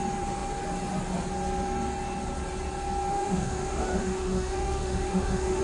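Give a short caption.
Steady machine hum with two steady whining tones from a CNC quilt-sewing line with an automatic frame changer running.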